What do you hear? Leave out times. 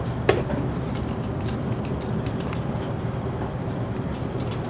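Light clicks and clinks at irregular intervals, often in quick clusters, over a steady low hum; they are not gunshots.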